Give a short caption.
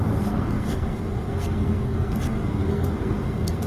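Ballpoint pen scratching on paper in many short, quick strokes, faint over a steady low background hum.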